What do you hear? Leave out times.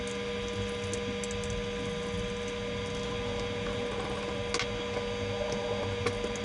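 Steady electrical hum, broken by a few short, sharp clicks of a screwdriver and small die-cast metal parts being handled on the beacon's switch panel.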